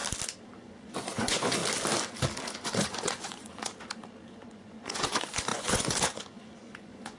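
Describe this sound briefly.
Packaged food being handled.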